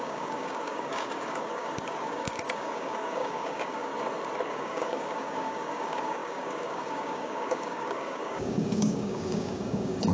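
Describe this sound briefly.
Screwdriver loosening the terminal screws on an old thermostat's base plate to free the wires: irregular small clicks and metal scrapes over a steady hiss.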